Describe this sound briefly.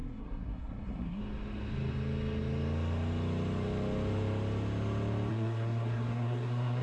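Turbocharged 5.4-litre V8 of a 2003 Ford F-150 accelerating hard, heard from inside the cab.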